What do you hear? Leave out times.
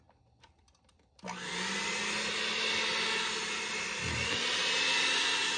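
Small electric hand mixer beating soft boiled sweet potatoes smooth.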